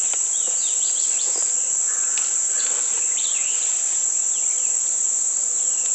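Steady high-pitched drone of a chorus of insects, with a few faint clicks from a steel cable snare being handled.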